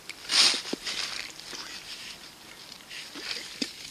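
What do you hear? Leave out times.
Thin dry twigs being laid over small burning cotton-ball tinder, with light clicks and snaps of sticks.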